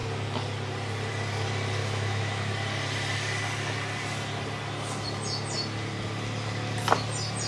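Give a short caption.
A low steady hum under faint room noise.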